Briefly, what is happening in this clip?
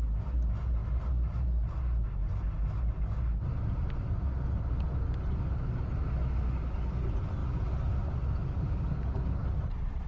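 Jeep driving on a rough unpaved mountain track, heard from inside: a steady low engine and road rumble.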